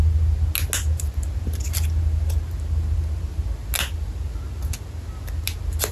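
Scissors snipping a narrow strip of paper: a few faint, sharp snips, the clearest about half a second in and just after three and a half seconds in. A faint low hum runs underneath.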